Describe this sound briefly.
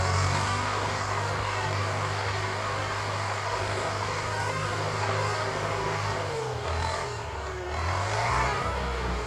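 Diesel engine of a Zetor Super 50 Turbo tractor running steadily under load while pulling a plough.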